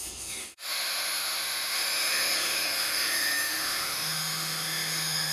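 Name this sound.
power tool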